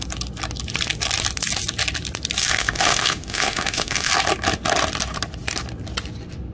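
Foil wrapper of a baseball card pack being torn open and crinkled: a dense crackling that is loudest around the middle and dies away about five and a half seconds in, leaving a few faint ticks.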